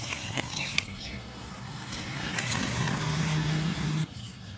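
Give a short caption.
Dry sand-cement crumbled and sifted by hand.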